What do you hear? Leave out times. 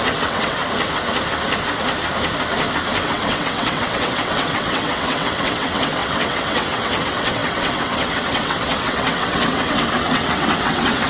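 Buhrs BB700 envelope inserter running under test: a steady, dense mechanical whir and rapid fine clatter from its feeders and transport, with a strong high hiss.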